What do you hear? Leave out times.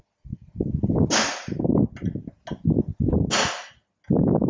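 Hand hammer driving a steel punch into a red-hot forged dragon head held in a vise: clusters of quick sharp blows.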